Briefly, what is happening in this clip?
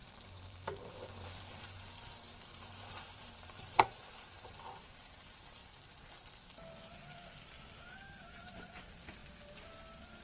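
Chicken wings sizzling faintly in a thick ketchup, honey and margarine sauce in a frying pan.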